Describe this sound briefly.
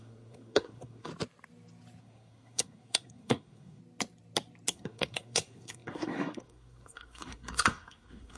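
Hands kneading and squeezing glue-and-borax slime, working silver acrylic paint into it: wet squishing with many sharp, sticky clicks and pops.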